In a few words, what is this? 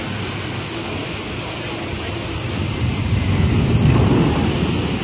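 boat splash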